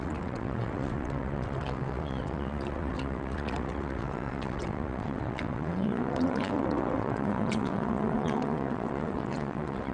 Neustadt, Hamburg, Deutschland - Tiny waves, humming of the city
Tiny waves clicking against the hull of a ferryboat